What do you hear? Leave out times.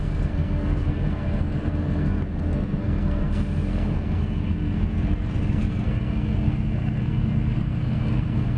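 Scania coach's diesel engine and tyre noise inside the passenger cabin near the rear, a steady low drone at constant pitch while cruising on the highway.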